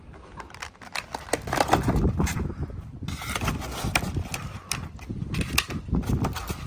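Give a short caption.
Several cats eating wet food and dry kibble from plastic trays.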